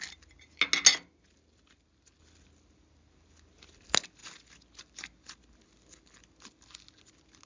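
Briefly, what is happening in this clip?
Slime being handled and squeezed out of plastic containers by hand: scattered sticky crackles and small pops.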